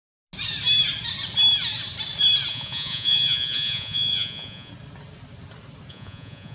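A series of about five loud, high-pitched squealing animal calls, each rising and falling, coming roughly once a second after a brief drop-out and then stopping, over a steady low hum.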